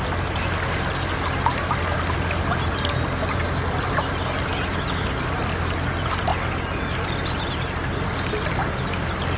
Tua - 2, Portugal - Tua no Inverno-2, Portugal
Tua, Portugal Mapa Sonoro do Rio Douro Douro River Sound Map
17 February 2014, ~11:00